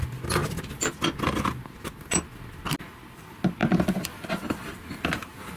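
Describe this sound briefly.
Metal vise parts and wire being handled and set down in a plastic tub, a run of light clicks and knocks.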